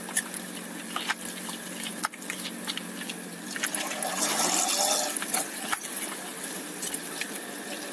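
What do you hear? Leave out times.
Motorcycle running while slowing down, with wind and road noise rushing over the camera microphone.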